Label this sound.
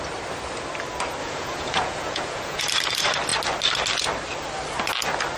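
clicks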